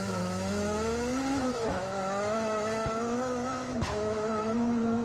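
Rally car engine accelerating hard away up the road, its revs climbing and dropping at gear changes about one and a half, three and four seconds in. A sharp crack comes with the last shift.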